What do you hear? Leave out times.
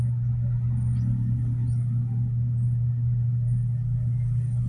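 Steady low hum.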